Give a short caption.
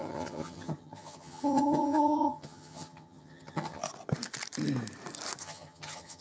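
Plastic wrapping crinkling and tearing, with small clicks and scrapes of a cardboard card-game box being opened and handled.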